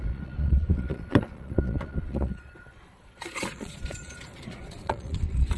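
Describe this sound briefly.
Handling noise as the phone is carried along.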